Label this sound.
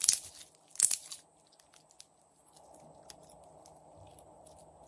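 slime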